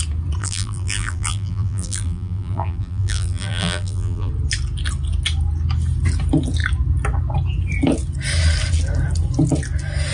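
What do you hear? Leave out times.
Close-miked chewing and wet mouth sounds of a person eating rice and dal by hand, with many short smacking clicks, over a steady low hum.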